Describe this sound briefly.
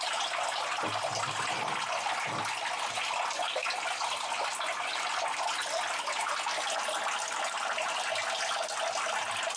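Steady splashing of water from a turtle tank's filter outflow, running without a break.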